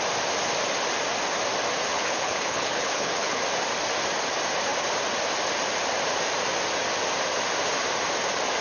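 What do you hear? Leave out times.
A fast mountain river rushing over boulders in white-water rapids: a steady, even wash of water noise.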